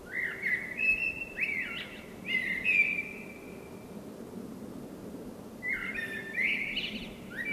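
Eurasian blackbird singing two phrases of fluting whistles with quick upward slurs, the first starting about half a second in and the second about six seconds in, over a faint steady low hum.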